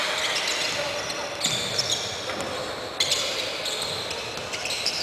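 Basketball game on a hardwood court in a large arena: the ball being dribbled, with sharp knocks about one and a half and two and a half seconds in, and short high sneaker squeaks scattered throughout.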